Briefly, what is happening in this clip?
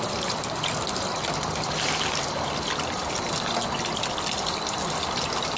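Water trickling and splashing steadily from a small pump-fed fountain built into a Halloween prop.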